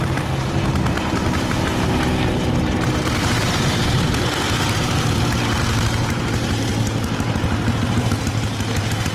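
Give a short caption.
Vintage-style racing motorcycle's engine running at low revs with a fast, even pulse.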